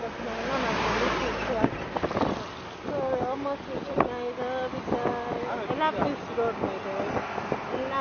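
A person's voice inside a moving car, over steady road and wind noise; a broad rush of noise swells and fades about half a second in, with a few small knocks later on.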